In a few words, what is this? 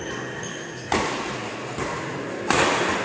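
badminton racket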